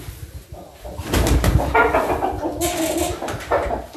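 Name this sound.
farm animals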